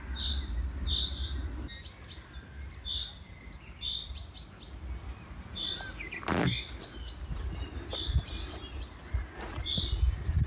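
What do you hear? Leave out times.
Songbirds calling in open countryside.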